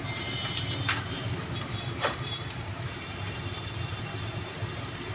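Chopped garlic gently sizzling in melted butter on a low flame, with faint crackles and a couple of sharper pops over a steady low rumble.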